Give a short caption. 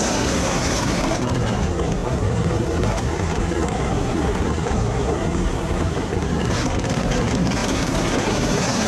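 Ultralight aircraft in flight: its engine and propeller drone steadily under heavy wind rushing over the microphone.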